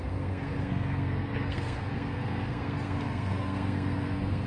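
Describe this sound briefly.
A steady low motor drone, with several pitched tones that waver slightly in pitch.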